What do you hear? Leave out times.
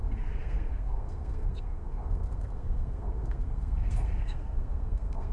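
Birds calling with short chirps, over a steady low rumble.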